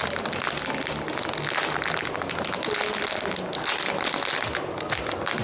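Clear plastic packaging bag crinkling as a penguin squishy toy is squeezed inside it with the fingers: many sharp, irregular crackles.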